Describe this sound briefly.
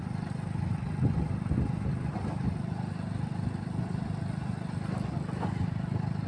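Motorcycle riding at speed: steady wind rush buffeting the microphone over the engine running.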